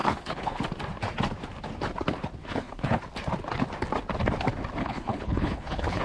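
Horse hooves striking rocky ground in an irregular run of steps as horses climb a steep trail. A low rumble grows stronger in the last couple of seconds.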